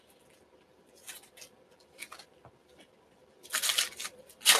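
Trading-card pack wrapper crinkling and cards being handled, in short scratchy bursts: faint at first, then two louder bursts near the end.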